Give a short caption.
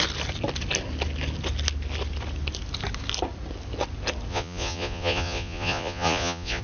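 Close-miked chewing and biting on a mouthful of rice, omelette and raw sambal matah (chopped chilies and shallots), with crunching and many small wet mouth clicks.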